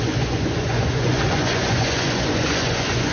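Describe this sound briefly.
Steady rush of gale-force wind and sea water surging and splashing along the hull of a small sailboat heeled hard over, with a low rumble of wind on the microphone underneath.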